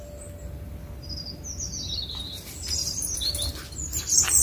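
Small birds chirping and singing in the trees, short high falling notes that come more often and grow louder toward the end.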